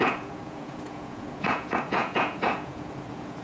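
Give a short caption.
Kitchen knife slicing peeled bananas on a wooden cutting board: irregular sharp taps of the blade striking the board, sometimes in quick runs of three or four.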